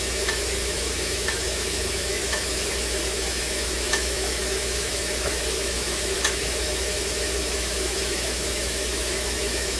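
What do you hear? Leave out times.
Steady hiss with a low hum and a few faint light clicks, as melted salve is poured slowly from a glass measuring cup into small aluminium tins.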